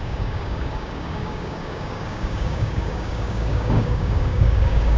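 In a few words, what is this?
wind noise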